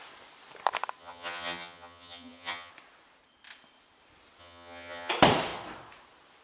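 A string of clicks and knocks, then a louder rushing scrape a little over five seconds in: a utility closet door being opened and handled, with handling noise from the camera.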